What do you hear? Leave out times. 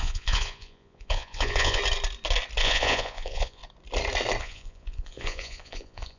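Dried aggregate being tipped from a metal pan into a stainless steel bowl on a balance.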